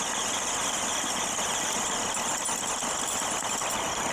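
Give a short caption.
A long draw through a small glass water rig while taking a dab of cannabis concentrate: a steady, high, airy hiss-whistle of air pulled through the piece.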